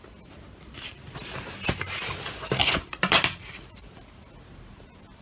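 Pencil scratching across paper for about two seconds, followed just past the middle by a short, sharp clatter, the loudest sound.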